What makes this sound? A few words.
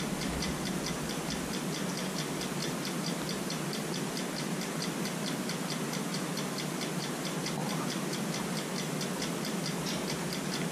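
metronome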